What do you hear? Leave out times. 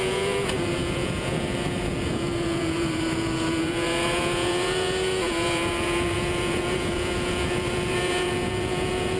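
Onboard sound of a Stohr WF-1 sports racer's engine at high revs under throttle, holding a nearly steady pitch for long stretches with a few gear changes.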